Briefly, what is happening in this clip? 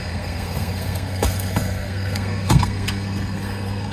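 Car engine idling with a steady low hum, broken by a couple of knocks.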